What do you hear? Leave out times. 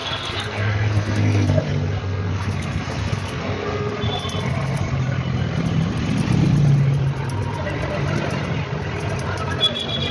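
Motor vehicle engine noise mixed with people's voices, continuous and fairly loud.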